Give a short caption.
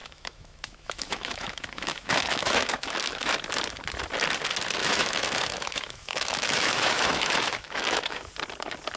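Clear plastic bag crinkling and rustling in bursts with short pauses as crumbly brown material is shaken out of it onto the ground.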